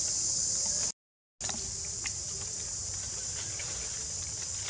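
Steady high-pitched insect chorus. It cuts out completely for about half a second a little after the start, then resumes with scattered faint clicks.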